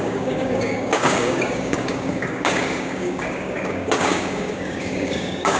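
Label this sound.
badminton racket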